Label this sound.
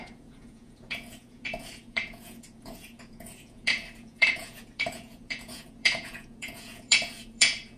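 muddler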